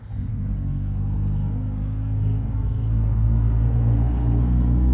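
Low engine rumble of a motor vehicle passing on a road, growing steadily louder.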